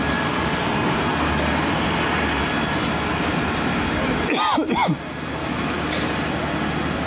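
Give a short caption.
Steady low rumble around a burning car.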